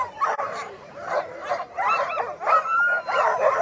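Many sled dogs barking and yipping together in a dense, overlapping chorus, excited and eager to run at a race start.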